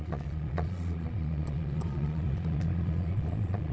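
City bus engine running with a steady low drone, heard from inside the passenger cabin as the bus moves, with a few light clicks and rattles over it.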